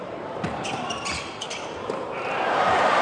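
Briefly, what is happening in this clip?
Tennis balls struck by rackets in a rally.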